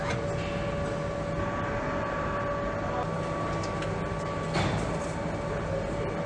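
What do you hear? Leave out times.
Factory-floor machine noise from an electric-motor assembly line: a steady hum with two high, even tones, broken by scattered clicks and knocks.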